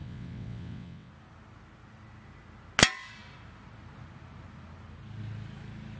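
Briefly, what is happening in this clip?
A Gamo CFX spring-piston underlever air rifle fires.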